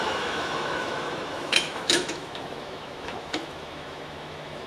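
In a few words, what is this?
metal lathe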